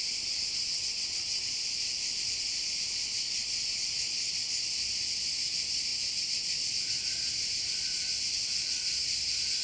Cicadas surround us as we stand on a ancient stone bridge over the drying river bed.